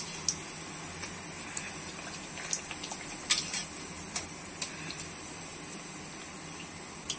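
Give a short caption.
A samak-flour puri deep-frying in hot ghee in a metal kadhai: a steady bubbling sizzle, broken by a few sharp clinks of a perforated slotted spoon against the pan.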